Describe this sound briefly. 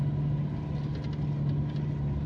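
Car engine and tyre noise heard from inside the cabin while driving, a steady low drone with a few faint ticks.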